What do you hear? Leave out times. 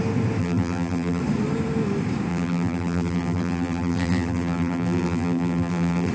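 Steady road and engine noise inside a moving car's cabin, tyres running on a wet, slushy road.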